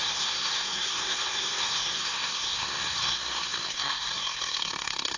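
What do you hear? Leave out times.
Bicycle freewheel ticking as a spun wheel coasts down.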